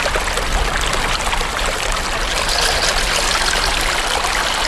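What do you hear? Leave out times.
Water pouring in a steady, faint stream, a splashing flow of water running into a bucket.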